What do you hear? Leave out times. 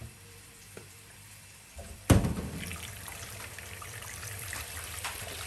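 Water running into a plastic bowl in a stainless steel kitchen sink while fruit is rubbed and washed in it by hand, with scattered knocks and clicks.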